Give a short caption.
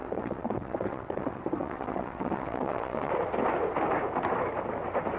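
Galloping horse hooves: a fast, irregular clatter of hoofbeats over the steady hiss of an old film soundtrack.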